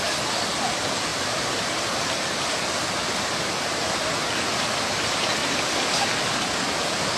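Flash-flood torrent rushing past in a steady, unbroken rush of water.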